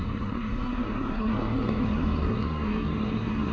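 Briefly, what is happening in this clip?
Four-wheeler ATV engine running steadily under way.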